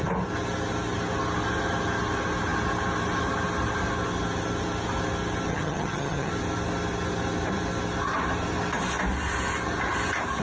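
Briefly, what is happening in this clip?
Okuma MC-V4020 vertical machining center running with a steady hum.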